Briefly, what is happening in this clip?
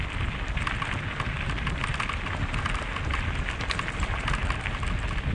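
Tyres of an e-mountain bike crunching over a gravel dirt track, with wind buffeting the microphone as it rides.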